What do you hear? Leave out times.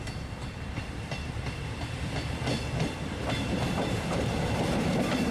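Diesel train of X 2100 railcar and trailer coaches approaching and passing close by, its wheels clicking over the rail joints.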